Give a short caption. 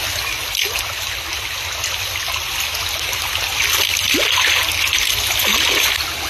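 Small stream trickling.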